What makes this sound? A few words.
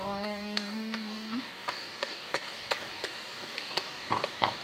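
slime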